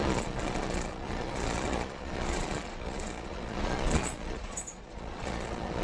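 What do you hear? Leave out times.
Rumbling noise of a moving vehicle, rising and falling, with scattered light clicks and rattles.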